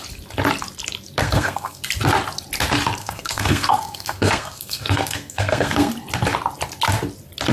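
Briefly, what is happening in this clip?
A spoon stirring and folding a thick, creamy buko pandan salad of gelatin cubes, young coconut, cream and condensed milk in a plastic bowl.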